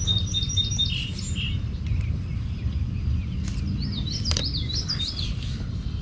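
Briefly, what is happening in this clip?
Songbirds singing.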